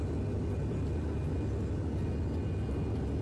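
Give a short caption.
Jet airliner's engines and running gear heard from inside the cabin: a steady, loud low rumble as the plane rolls along the runway.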